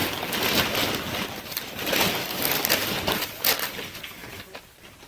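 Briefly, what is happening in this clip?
Wrapping paper crinkling and tearing as a small dog rips open a present with its teeth.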